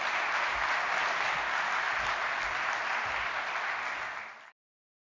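Audience applauding steadily at the end of a talk; the applause cuts off suddenly a little before four and a half seconds in.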